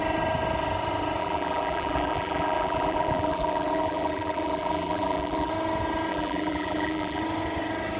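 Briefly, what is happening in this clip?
Hydraulic horizontal cardboard baler running, its pump and motor giving a steady hum with several tones held over one another.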